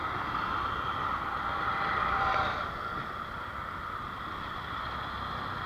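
Drone propellers whirring steadily, a constant hum with a higher whine above it and a short tick about two seconds in.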